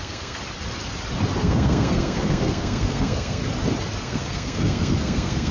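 Steady rain falling, joined about a second in by a low, uneven rumble of thunder that keeps rolling.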